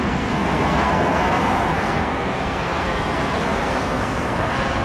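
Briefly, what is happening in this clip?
Airbus A319 airliner's twin jet engines running at low power as it taxis and lines up on the runway.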